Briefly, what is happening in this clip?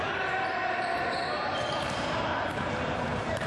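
Indoor basketball game on a hardwood gym floor: a basketball dribbled and bounced, sneakers squeaking in many short squeals, and players calling out, all echoing in the large gym.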